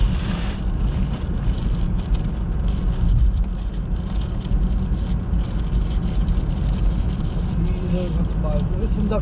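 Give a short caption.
Steady low rumble of road and tyre noise heard inside a moving car's cabin.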